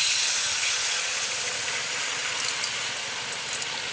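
Liquid poured into a hot wok, sizzling with a steady loud hiss that fades slowly and has a few faint crackles.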